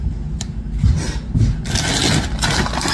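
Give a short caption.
A few soft knocks.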